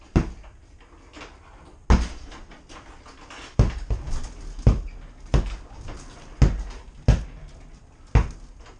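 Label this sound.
punching bag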